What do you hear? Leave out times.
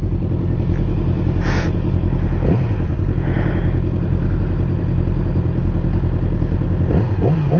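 2020 Yamaha YZF-R6's inline-four engine idling steadily.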